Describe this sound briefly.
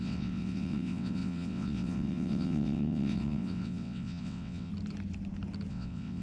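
An engine drones steadily and low throughout.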